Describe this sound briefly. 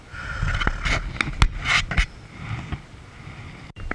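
Close handling noise from fly-fishing tackle: rustling of clothing and fly line, with a handful of sharp clicks and knocks as hands work the rod and line near the microphone.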